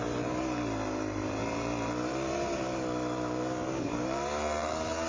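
Suzuki DR-Z400E's single-cylinder four-stroke engine running under throttle through mud, its pitch rising and falling with the throttle and dropping off near the end as the throttle closes.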